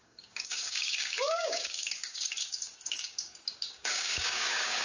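Raw potato sticks dropped into overheated frying oil in a pot, the oil sizzling hard. About four seconds in, another handful goes in and the sizzle jumps louder and stays loud.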